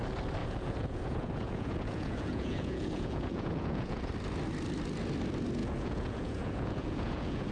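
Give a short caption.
Go-karts racing in a close pack, heard from an onboard action camera: engines running under a loud, constant rush of wind noise on the microphone.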